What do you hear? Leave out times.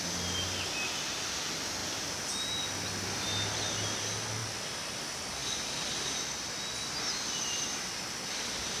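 Birds calling in a wooded garden.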